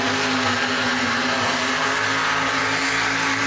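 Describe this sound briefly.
Racing swamp buggy engine running hard at high revs, a loud continuous drone holding a nearly steady pitch.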